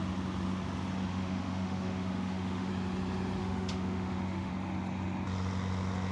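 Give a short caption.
Volvo VM 270 tandem-axle dump truck's diesel engine running steadily, its pitch slowly rising and falling.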